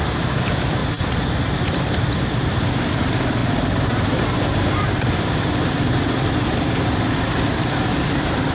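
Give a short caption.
Steady outdoor background din: a low, even rumble like distant road traffic, with faint indistinct voices.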